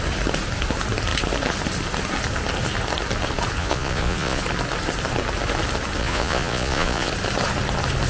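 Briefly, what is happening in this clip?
Steady rain falling, a dense patter of drops on hard surfaces.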